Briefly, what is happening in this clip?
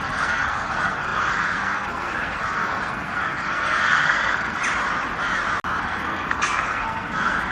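A flock of crows cawing together, a dense continuous chorus of overlapping calls that swells and fades.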